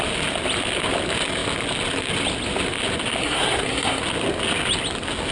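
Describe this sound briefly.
Mountain bike tyres rolling over a sandy, gravelly dirt trail: a steady light crunch with scattered, irregular sharp clicks of grit and small stones.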